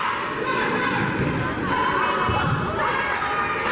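Volleyball rally in a gym: a few sharp slaps of the ball off players' hands and arms, about one and a half seconds apart, over players calling out and spectators talking, echoing in the large hall.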